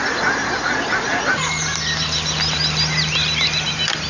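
Lakeside birds calling: distant geese honking among other bird calls for the first second and a half, then small birds chirping over a low steady hum. A single sharp click sounds about four seconds in.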